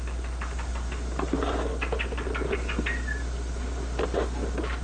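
A newborn foal nursing at its mare in a straw-bedded stall: scattered small clicks and rustles of suckling and shifting in the straw, over a steady low hum.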